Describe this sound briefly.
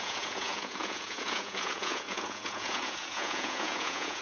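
Hoover upright vacuum running while sucking up a spread of small hard debris, with a steady motor whine under a dense, continuous rattle of beads, buttons and plastic and metal bits clattering up through the nozzle.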